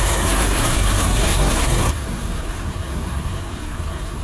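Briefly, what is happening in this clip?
Mercedes-Benz truck driving past on the road: steady tyre and wind noise over a low rumble.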